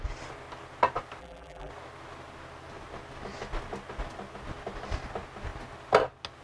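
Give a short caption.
Steel pry bar and screwdriver clinking and scraping against an aluminium engine timing cover as it is pried off its locating pin, with scattered sharp metal knocks.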